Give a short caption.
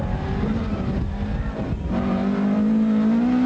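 Nissan 120Y drift car's engine revving up and down in several quick rises and falls.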